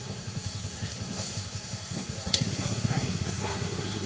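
A screwdriver scraping and working around the oil-seal seat in the hub of a metal motor end cover, a fast, even scratching that grows louder in the second half, with one sharp click about two and a half seconds in.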